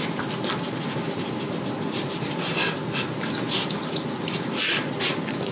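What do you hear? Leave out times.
Dog nosing at a wooden treat puzzle, pushing and lifting its pieces to get cookies out: scattered light wooden clicks and knocks at irregular intervals over a quiet background.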